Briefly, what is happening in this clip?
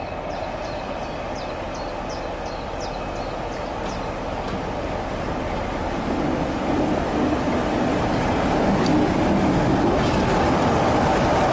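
Diesel-hauled train running at speed, heard from an open carriage window as it runs alongside another train, with wheel and rail noise building. It cuts to a British Rail Class 20 diesel locomotive running slowly, a steady high whine over its engine.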